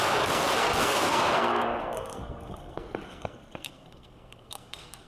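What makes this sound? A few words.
gunshot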